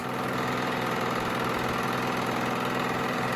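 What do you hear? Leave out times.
Steady mechanical hum of a small machine at a constant pitch.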